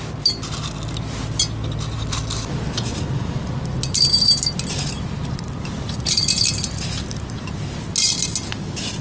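Glass canning jars chinking as they are handled and filled: a couple of single clicks, then four short bursts of bright clinking about two seconds apart.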